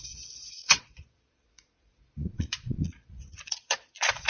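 Sharp plastic clicks and light knocks as a cassette is taken out of an open cassette-deck mechanism, turned over and pushed back in. There is a single click about a second in, then a cluster of clicks and soft handling knocks in the second half.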